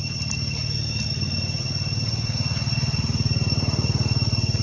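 An engine running steadily with a fast low pulse, swelling a little in the middle, under a steady high-pitched whine.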